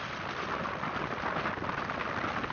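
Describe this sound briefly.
Steady rushing of wind on a phone's microphone, mixed with the road noise of a moving vehicle, rising and falling in loudness.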